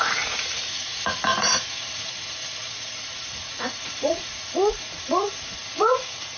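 Pancakes sizzling in hot oil in a cast-iron skillet just after one is flipped, the sizzle slowly easing. About a second in, a metal spatula clacks twice against the pan. Near the end comes a string of short rising voice sounds.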